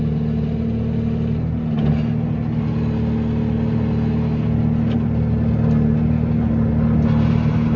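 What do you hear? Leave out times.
Skid steer loader's engine running steadily as the bucket's hydraulics are worked.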